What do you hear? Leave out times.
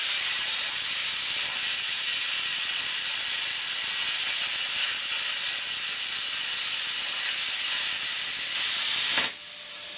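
Pilot-arc plasma cutter cutting through 10 mm steel plate on air from an external compressor at 4 bar. The arc starts abruptly with a brief rising whine.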